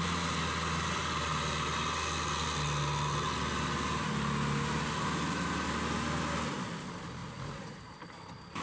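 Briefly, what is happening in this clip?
Kubota M6040SU tractor's four-cylinder diesel engine running while it drives a rear-mounted rotary tiller through wet, muddy soil.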